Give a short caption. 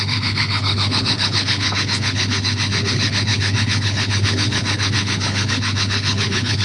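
Coin-operated kiddie train ride running.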